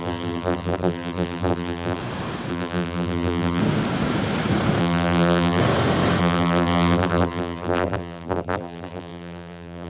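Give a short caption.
Small motorcycle being ridden in night traffic.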